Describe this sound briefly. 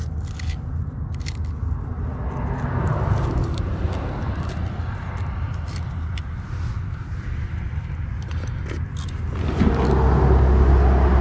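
Knife cutting sardine bait on a stone.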